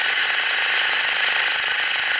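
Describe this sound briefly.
Rapid, light hammer taps on a steel anvil as a thin hot steel rod is drawn out, heard as a fast run of small ticks over a steady hiss.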